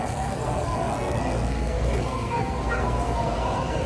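Shopping cart and manual wheelchair wheels rolling over a concrete store floor, a steady low rumble, under faint voices of other shoppers.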